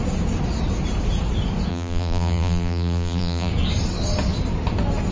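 Marker writing on a whiteboard: soft rubbing strokes and light taps, with a few short high chirping squeaks in the second half.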